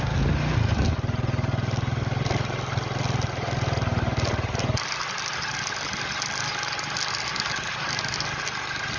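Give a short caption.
Small motorcycle engines running as motorcycles laden with sacks of rice ride along a dirt field track.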